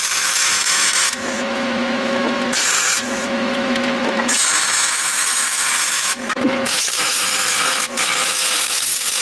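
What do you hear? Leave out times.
Electric arc welding a steel mounting plate onto a vehicle frame: a steady crackling sizzle in several long runs, each broken off by a short pause.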